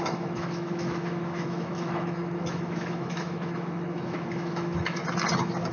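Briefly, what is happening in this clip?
Steady low kitchen hum.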